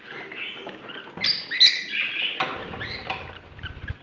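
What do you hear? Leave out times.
Budgerigars chattering in a quick, unbroken run of short high chirps and warbles, with a couple of low thumps in between.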